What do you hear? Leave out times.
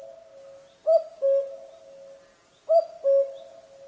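Common cuckoo calling its two-note "cuck-oo".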